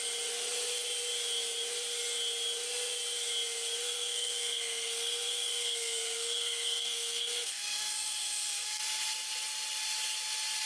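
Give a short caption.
Angle grinder with a thin abrasive cut-off disc cutting a threaded steel rod, its motor whining steadily over a hissing grind.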